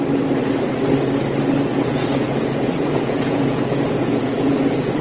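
Steady hum of a fan running in the background, with a brief higher hiss about one and a half seconds in.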